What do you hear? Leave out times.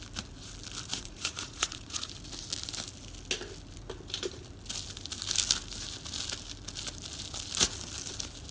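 A parcel's packaging being torn open and crinkled by hand, with a steady run of irregular crackles and small clicks.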